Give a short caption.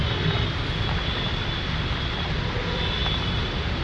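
Steady rushing of rain and floodwater in a flooded concrete underpass, with a deep continuous rumble.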